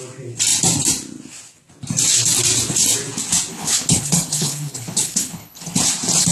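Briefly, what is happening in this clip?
Two dogs play-fighting, making repeated low play growls and whines with short breaks between them.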